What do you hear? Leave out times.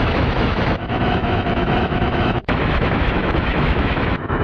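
Loud, harsh, heavily distorted effects-processed audio: a dense noisy wash with no clear voice or tune.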